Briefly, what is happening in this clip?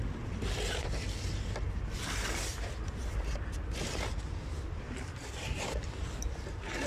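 Rubbing and scraping handling noise with a few sharp knocks.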